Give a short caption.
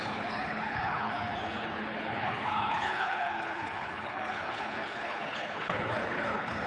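Live game sound in a gym: a basketball dribbling on a hardwood court, sneakers squeaking, and indistinct voices of players and spectators calling out, all echoing in the large hall.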